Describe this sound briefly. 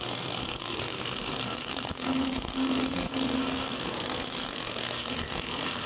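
MIG welding arc crackling and hissing steadily through a vertical weld, running 1.0 mm wire at a wire speed of 180 and 21 volts on 20 mm plate.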